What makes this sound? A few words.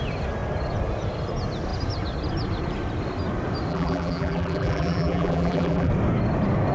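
jet airliner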